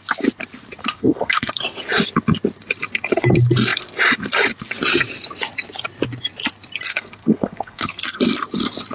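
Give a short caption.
A man chewing and smacking his lips while eating soft cake, with a steady stream of short, sharp wet mouth clicks.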